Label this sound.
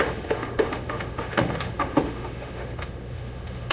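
screwdriver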